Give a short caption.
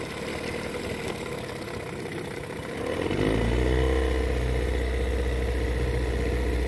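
Johnson 15 hp two-stroke outboard motor running on a freshly fitted water pump.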